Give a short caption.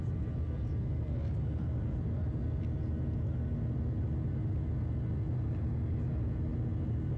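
Airliner jet engines at climb power heard inside the passenger cabin: a loud, steady rumble with faint steady hum tones above it.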